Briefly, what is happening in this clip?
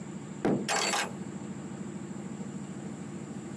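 Sharp knocks and rubbing of the tablet being grabbed and handled.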